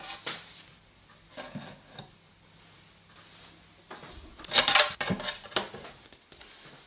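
Clicks and knocks of a wooden box easel and a canvas panel being handled, the panel being set on the easel. A couple of single knocks come first, then a louder rattling cluster of knocks about four and a half seconds in.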